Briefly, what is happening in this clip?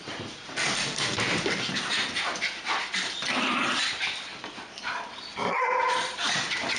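A Jack Russell terrier and a golden retriever play-fighting.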